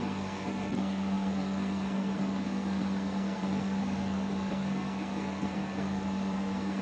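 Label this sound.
brazing torch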